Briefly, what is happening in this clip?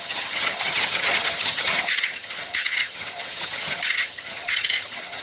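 LEGO Technic Great Ball Contraption module running: a motor drives plastic gears with a steady whine while plastic balls click and clatter as the mechanism pushes them along.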